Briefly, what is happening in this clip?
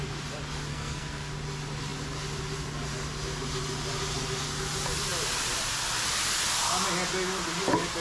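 Single-disc rotary floor machine scrubbing a shampoo-foamed wool rug, its motor running with a steady low hum over the hiss of the pad working the wet suds.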